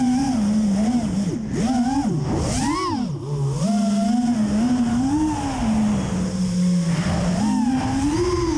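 Racing quadcopter's brushless motors (Lumenier MB2206 2450KV) whining, the pitch swinging up and down constantly with the throttle and dipping briefly low about three and a half seconds in.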